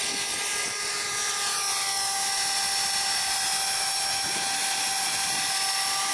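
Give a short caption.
Belt CP radio-controlled helicopter with a scale MD500 body in flight: its electric motor and drivetrain give a steady high whine of several held tones over the whir of the rotor blades.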